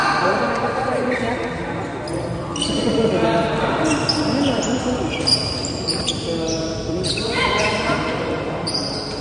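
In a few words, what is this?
badminton racket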